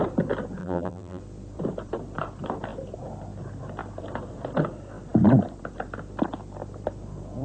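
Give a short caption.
Plastic cling wrap crinkling and crackling in quick irregular bursts as it is peeled off a roast chicken in its tray.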